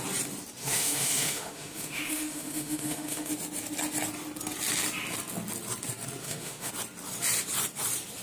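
Table knife cutting through a soft egg-and-batter pancake and scraping against the plate: faint, scattered scrapes and taps.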